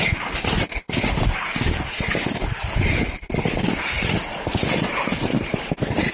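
Footsteps crunching through deep snow at a walking pace.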